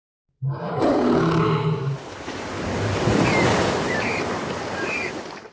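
Lion roar lasting about a second and a half, then a steady rush of water like surf with a few short high bird chirps over it, cutting off suddenly just before the end.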